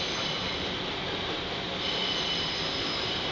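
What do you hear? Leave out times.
Train wheels squealing on curved track as a steam-hauled train rolls slowly in, over a steady rumble.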